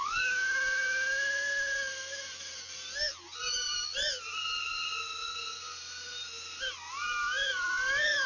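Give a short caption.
BetaFPV Aquila16 FPV quadcopter in flight: a high-pitched whine from its brushless motors, steady for stretches, that swoops down and back up as the throttle is cut and punched.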